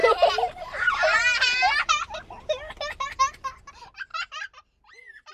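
A little girl and a woman laughing together: loud laughter at first, then a run of short laughs that grows sparser and quieter towards the end.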